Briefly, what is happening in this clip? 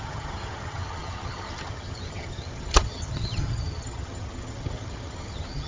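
Hot water trickling from a kettle spout onto a drip-bag coffee filter in a metal mug, faint, with birds chirping now and then.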